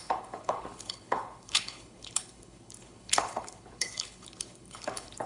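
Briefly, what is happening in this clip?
Metal fork mashing ripe avocado in a glass mixing bowl.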